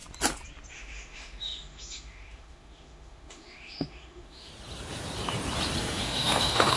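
Small birds chirping outdoors, a few short calls over quiet air, with a single click partway through. A little past halfway a louder, steady outdoor hiss comes in under more bird calls.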